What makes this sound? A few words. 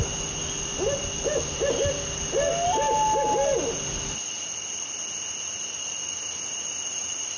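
owl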